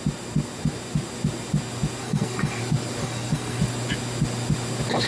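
Fingertips tapping on the collarbone point in EFT tapping: soft, even thumps about three to four a second, over a faint steady hum, with a brief rustle near the end.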